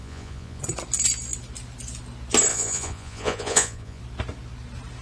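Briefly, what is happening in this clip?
Keys jangling and small metal clinks as a brass mortise lock cylinder and its key ring are picked up, in several short bursts with bright metallic ringing.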